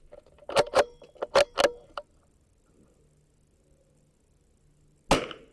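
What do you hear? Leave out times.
Savage B22 Precision bolt-action .22 LR rifle firing RWS Target Rifle rounds.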